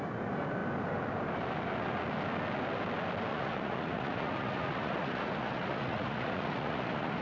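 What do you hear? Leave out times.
Avro Arrow's Pratt & Whitney J75 turbojet on a ground run, its exhaust going into a steaming detuner.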